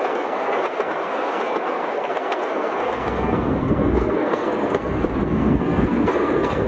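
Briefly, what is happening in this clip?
BR diesel-hydraulic locomotive running along the line, heard from its cab-side window: steady engine and wheel-on-rail noise.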